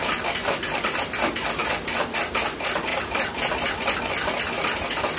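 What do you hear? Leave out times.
A clock ticking rapidly and evenly, with no change in pace.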